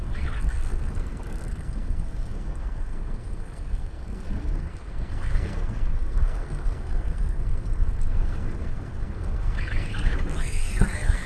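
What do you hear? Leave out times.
Steady low rumble of wind and water around a small fishing boat on open water.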